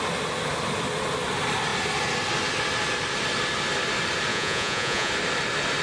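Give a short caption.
Stainless steel centrifugal blower with a squirrel-cage impeller, driven by a 3 hp two-pole three-phase electric motor, running steadily: a loud, even rush of air with a thin steady high tone over it.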